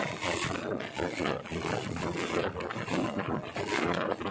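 Passenger train running along the track, heard from on board: a steady rumble of wheels and rushing air, with irregular rattling and clatter.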